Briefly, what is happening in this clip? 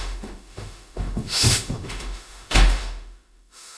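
Heavy bangs and thuds.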